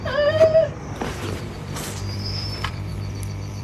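A cat meowing once, a short call a few tenths of a second in, over a low steady hum.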